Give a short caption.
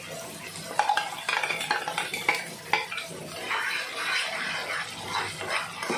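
Wet ground onion-tomato paste hitting hot oil in a kadai.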